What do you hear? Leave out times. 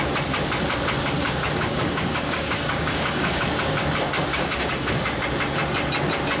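Heavy diesel engine of a working excavator running steadily, with a dense, rapid clatter over it.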